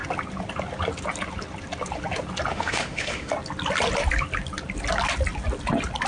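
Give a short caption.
Hot-spring water in an outdoor footbath sloshing and trickling as feet move in it, with irregular small splashes.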